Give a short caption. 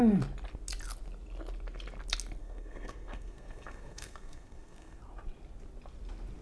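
Close-miked mouth sounds of someone eating chicken: chewing with scattered small wet clicks and crackles, and occasional crunches.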